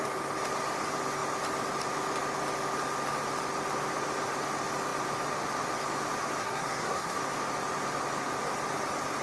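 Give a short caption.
Steady drone of idling machinery, with a constant high whine over an even hiss; it does not change at all.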